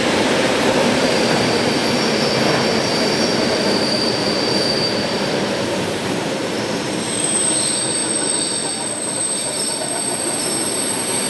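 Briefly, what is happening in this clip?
ED4M DC electric multiple unit arriving and rolling past at platform level.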